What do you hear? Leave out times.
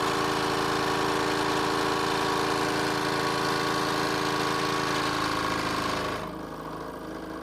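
DeWalt DW788 20-inch variable-speed scroll saw running steadily with a loud mechanical run.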